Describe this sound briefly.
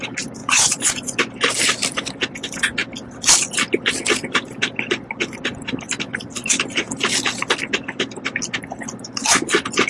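Close-up crunching and chewing of Lay's Texas BBQ potato chips.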